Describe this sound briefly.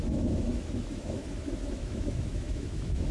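Thunderstorm with steady rain hissing.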